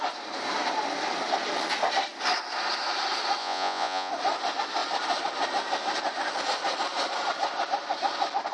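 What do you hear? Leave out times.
Ride noise inside a moving school bus: the body, seats and windows rattle and clatter steadily over engine and road noise.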